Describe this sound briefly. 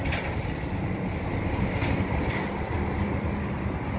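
A fairly steady low rumble of outdoor noise.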